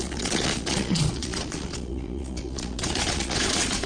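Thin plastic zip-top bag crinkling in short, irregular rustles as a beaded necklace is pulled out of it by hand. There is a brief lull a little past the middle.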